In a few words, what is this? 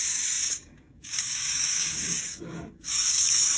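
robot motor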